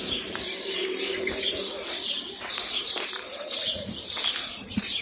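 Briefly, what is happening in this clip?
Small birds chirping over and over in the trees, with a dove's low cooing.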